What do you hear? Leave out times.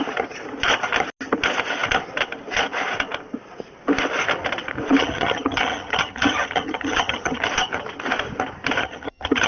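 Push-cable sewer inspection camera being fed down a drain line: a rapid, irregular clatter of clicks and knocks as the cable and camera head are pushed along.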